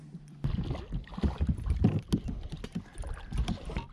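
Irregular low knocks and thumps on a fishing boat's hull and deck as a small bass is brought alongside, after a steady low hum that cuts off about half a second in.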